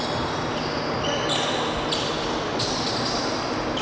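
Basketball game on a hardwood court: a basketball bouncing and sneakers squeaking in several short high-pitched chirps against the steady noise of the gym.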